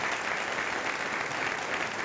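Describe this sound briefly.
Large audience applauding steadily.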